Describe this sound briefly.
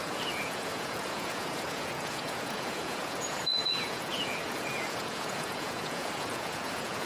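Birds chirping over a steady hiss.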